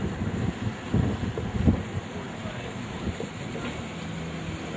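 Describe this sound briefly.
Steady wind and road noise from a car driving through the aftermath of a hurricane, with irregular gusts buffeting the microphone.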